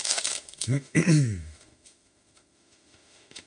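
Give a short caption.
A foil trading-card pack wrapper crinkling as the cards are slid out.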